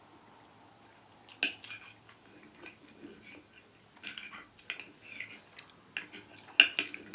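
Fork and knife clinking and scraping on ceramic plates, with a sharp clink about one and a half seconds in and a cluster of clinks near the end.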